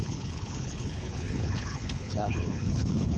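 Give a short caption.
Street noise with wind rumbling on a handheld phone's microphone and the sound of traffic.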